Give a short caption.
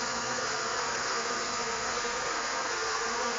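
Many honey bees buzzing steadily in a dense cloud around a hive that is being robbed by bees from other hives during a nectar dearth.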